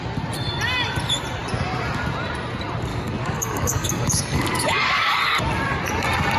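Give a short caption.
Indoor volleyball in a large, echoing hall.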